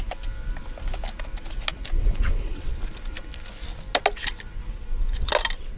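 Hands rustling and picking through loose potting soil, with small clicks and scratches. About three and a half seconds in, a black plastic five-gallon bucket is tipped over the wheelbarrow and its soil dumped out, giving two louder clunks, the second with a short rush of falling soil.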